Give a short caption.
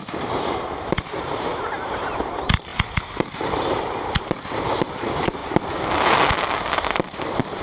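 Aerial firework shells going off.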